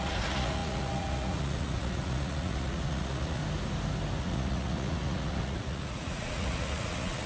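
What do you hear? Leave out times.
Steady whine and rumble from a parked Airbus A330-300 and its ground equipment on the apron.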